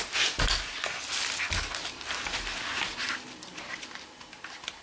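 Three thumps and knocks in the first two seconds, then fainter rustling and small clicks that fade away: a person moving about and handling gear close to the microphone.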